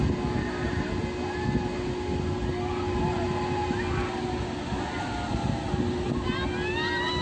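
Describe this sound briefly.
Dream Twister spinning thrill ride running, with a steady machine hum under dense low rumbling.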